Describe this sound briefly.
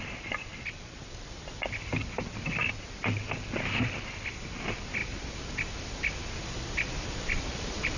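Twigs and dry grass of a white-tailed eagle's stick nest rustling and snapping in irregular short clicks and scrapes as the eagle works the nest material, ending in a run of short, evenly spaced ticks.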